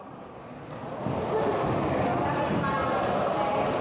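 Background voices of spectators and coaches talking in a large, echoing gymnasium, no words clear. The sound drops sharply right at the start and builds back up about a second in.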